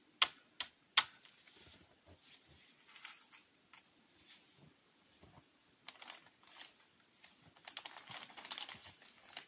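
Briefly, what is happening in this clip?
Hammer driving nails.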